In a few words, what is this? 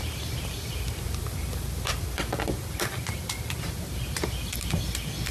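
moth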